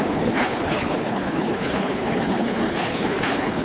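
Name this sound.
subway train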